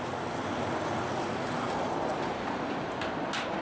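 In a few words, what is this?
street traffic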